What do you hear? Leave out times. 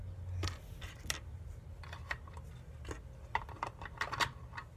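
Small plastic parts clicking and tapping as they are handled and fitted onto a pink plastic tape-cutter gadget.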